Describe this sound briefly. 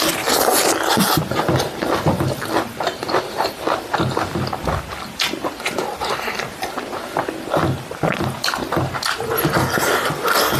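Close-miked eating sounds of a man chewing pork stomach and rice with his mouth open: wet smacking, squelching and many sharp clicks, with fingers working sticky food.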